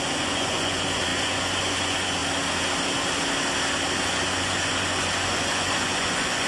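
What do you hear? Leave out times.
Steady, even hiss with a faint low hum, unchanging throughout.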